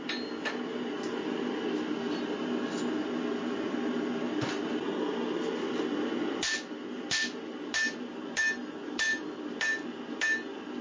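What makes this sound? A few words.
hammer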